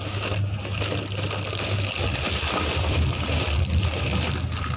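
Thin plastic bag rustling and crinkling as it is handled, a dense crackle that grows loudest about halfway through.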